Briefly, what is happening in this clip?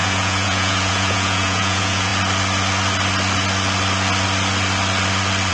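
Vibratory bowl feeder sorting plastic medicine bottle caps, running steadily: a constant low hum from the vibrating stainless-steel bowl under a dense, even rattle of caps jostling in the bowl and shuffling single-file up the spiral track.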